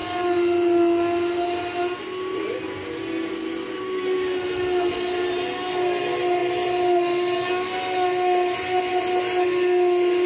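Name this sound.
CNC router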